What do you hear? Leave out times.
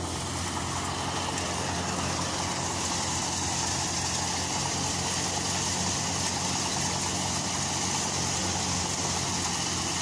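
Mung bean threshing machine and the engine driving it running at a steady speed, a continuous mechanical hum with an unchanging engine note.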